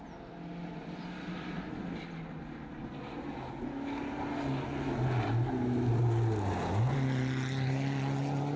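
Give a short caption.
Rally cars, among them a Seat Ibiza and a Citroën Saxo, driven hard past one after another on a tarmac special stage: engines revving up and down through gear changes and lifting off for the bends.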